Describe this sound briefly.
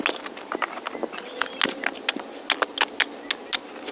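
Bricks being worked loose from packed soil and handled: irregular sharp clicks and knocks of brick on brick, with a few short scraping swishes of brick or tool dragging through dirt.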